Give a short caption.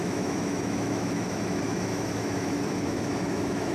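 Frecciarossa 1000 high-speed electric train standing at the platform, its on-board equipment running with a steady hum and a high, steady whine.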